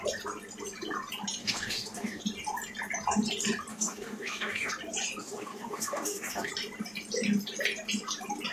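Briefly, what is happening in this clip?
Rain falling on a wet surface and standing water: a dense, irregular patter of drops splashing, over a low steady hum.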